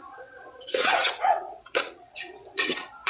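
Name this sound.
spoon and pot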